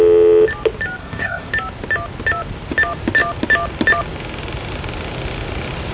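A loud steady telephone tone for about a second, then a quick run of about a dozen touch-tone (DTMF) digit beeps as a number is keyed in, followed by faint phone-line hiss.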